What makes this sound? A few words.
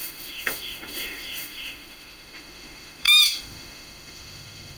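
parrot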